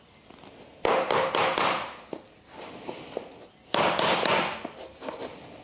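A hammer knocking wooden pieces of a slatted wooden shelf into place: two loud flurries of quick sharp blows, about one and four seconds in, with a few lighter single taps between and after.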